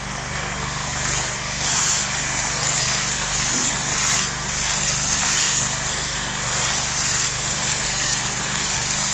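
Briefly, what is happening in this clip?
A vehicle engine running steadily at idle.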